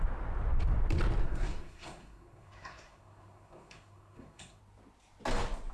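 Two doors shutting. A garden gate door knocks shut about half a second in over outdoor background noise. Then, against a quiet room with a faint low hum, a door bangs shut loudly near the end.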